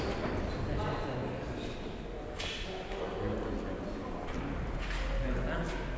Sé, Guarda Municipality, Portugal - Sé da Guarda
Sé da Guarda (cathedral), resonant space, people talking and walking, stereo, zoom h4n
29 June, ~15:00